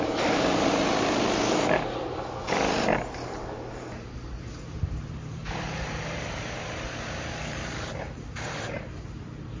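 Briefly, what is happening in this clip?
Hiss of herbicide spraying from a backpack sprayer's wand nozzle, coming in bursts broken by short pauses as the trigger is let go and squeezed again.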